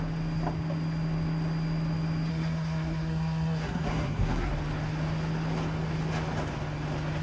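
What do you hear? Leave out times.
Large tracked horizontal grinder running under load, its engine holding a steady drone under a dense din of wood being ground as a loader bucket dumps split logs and brush into its hopper.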